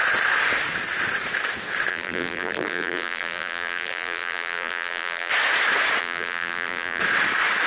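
Touring skis hissing over snow on a downhill run, swelling and easing with the turns, with a few short scrapes about two and a half seconds in.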